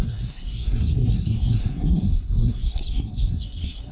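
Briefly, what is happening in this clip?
Gusts of wind buffeting the microphone, over a steady high chirping of crickets.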